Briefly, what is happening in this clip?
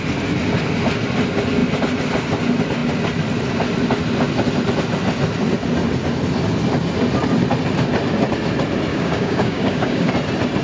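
Intercity passenger coaches rolling past close by: a steady rumble of wheels on the rails with a rapid clatter over the track, unbroken throughout.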